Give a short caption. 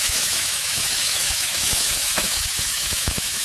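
Hairtail pieces pan-frying in hot oil in a nonstick frying pan: a steady sizzling hiss with many small crackles and pops.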